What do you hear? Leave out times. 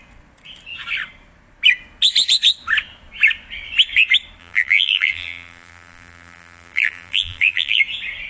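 A red-whiskered bulbul singing.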